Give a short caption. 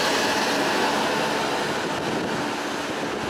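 Buses moving through a bus terminal: engines running and tyres on the road.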